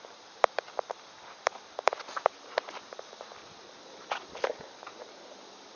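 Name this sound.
footsteps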